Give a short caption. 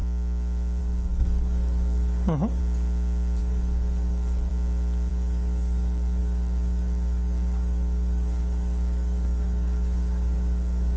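Steady electrical mains hum with its overtones, carried through the recording's sound system. A few faint short sounds come over it.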